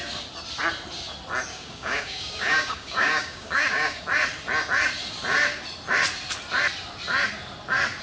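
Ducks quacking in a steady series of calls, about two a second.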